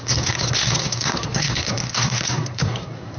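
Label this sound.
card wrapper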